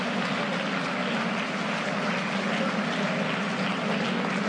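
Audience applauding steadily, many hands clapping together in a lecture hall.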